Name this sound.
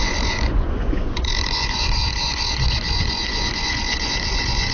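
fishing reel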